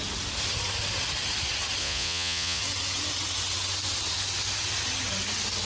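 Steady hissing spray of a pond fountain, with a low rumble of wind on the microphone underneath.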